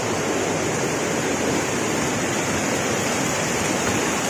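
Water running over rocks: a steady, even rush of flowing stream water, with a small freshwater trickle spilling down a rock face.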